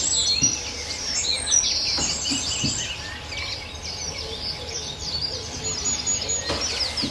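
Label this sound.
songbird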